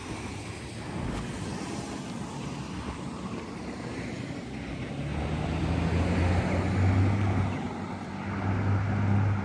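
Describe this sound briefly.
Street traffic noise with vehicles passing.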